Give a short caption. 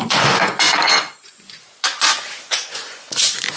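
Wooden mortise-and-tenon test joint being handled and worked apart by hand after its glue has failed.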